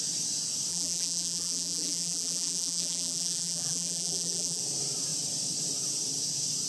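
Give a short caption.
Steady, high-pitched chorus of summer insects droning without a break.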